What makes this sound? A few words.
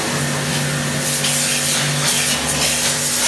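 pressure washer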